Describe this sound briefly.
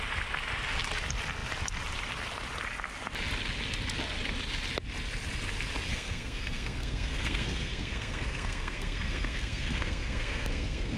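Mountain bike riding along a rough trail: tyre noise and scattered clicks and rattles, with heavy wind buffeting on the microphone.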